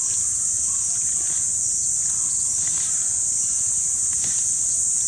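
Steady, high-pitched insect chorus, with a few faint scattered clicks and crackles from a Komodo dragon tearing at a wild boar carcass.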